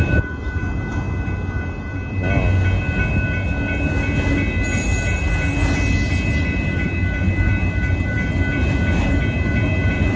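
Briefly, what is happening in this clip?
Union Pacific autorack freight train rolling past at a grade crossing: a steady rumble of wheels on rail with some clickety-clack. Over it runs a steady high-pitched ringing in several tones.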